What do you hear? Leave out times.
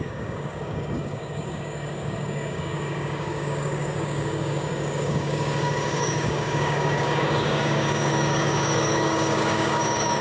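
Diesel-hauled freight train of loaded log wagons passing.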